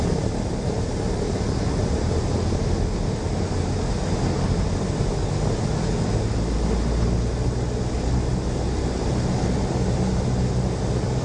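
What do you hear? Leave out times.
Cessna 172's piston engine and propeller running inside the cabin, with a steady rush of airflow, on approach to land.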